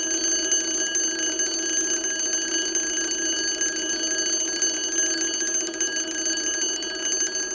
Sound effects > Objects / House appliances
A large alarm clock ringing.